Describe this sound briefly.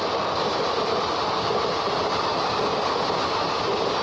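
WAP-4 electric locomotive's horn sounding as the express approaches at speed.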